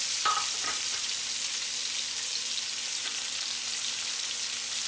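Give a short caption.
Sliced shallots sizzling loudly in hot coconut oil in a nonstick pan, the sizzle slowly easing, with occasional taps of a wooden spatula as they are stirred.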